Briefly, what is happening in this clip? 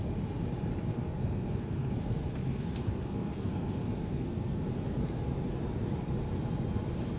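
Steady cabin roar of an Airbus A330 on final approach: engine and airflow noise heard from inside the cabin, with a steady mid-pitched hum running through it.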